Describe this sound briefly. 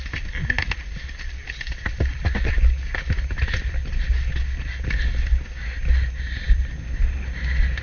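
A ridden horse galloping over frosty grass: irregular hoofbeats and rattling tack, with wind buffeting the microphone in a low, pulsing rumble.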